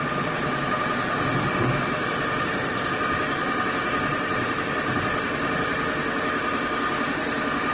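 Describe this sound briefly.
A motor running steadily: a constant hum with a thin, unchanging whine on top.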